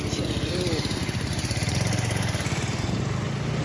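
Motorcycle engine running steadily as the bike rides along, a continuous low rumble.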